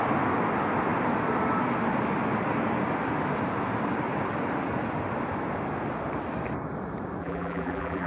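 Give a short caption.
Steady street traffic: cars and other vehicles passing.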